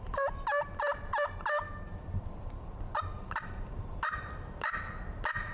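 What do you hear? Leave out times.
Wild turkey calling: several runs of rapid yelps and cutting notes, some slurred into gobbles, from birds and hunters' calls answering each other.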